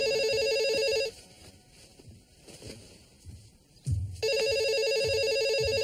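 Telephone ringing with a fast warbling trill: one ring ends about a second in, and after a pause of about three seconds a second ring sounds for about two and a half seconds. A few soft low thuds come in the gap and under the second ring.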